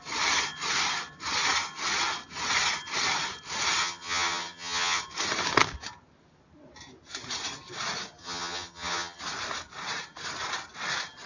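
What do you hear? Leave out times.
Two-person crosscut saw cutting through a log.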